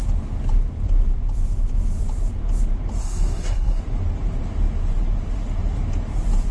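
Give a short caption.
A car driving: a steady low rumble of engine and tyre noise on the road.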